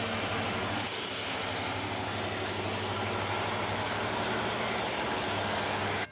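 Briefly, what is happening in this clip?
Freight train passing close by, its cars' wheels clattering over the rails.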